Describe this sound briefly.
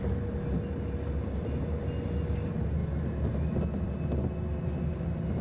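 A vehicle running steadily along a road: a continuous engine rumble and road noise.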